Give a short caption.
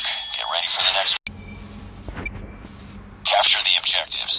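Bursts of rapid gunfire and sharp shot sounds from a mobile shooter game's soundtrack.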